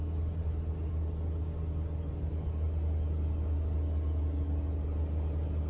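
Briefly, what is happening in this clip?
Truck engine and road noise heard from inside the cab while cruising at highway speed: a loud, steady low drone.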